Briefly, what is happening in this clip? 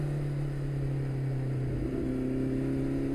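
Turbocharged Suzuki Hayabusa's inline-four engine running at road speed, heard from the rider's seat.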